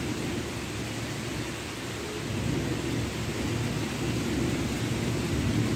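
Thunder rumbling low and continuously, swelling slightly in the second half, over a steady hiss of rain.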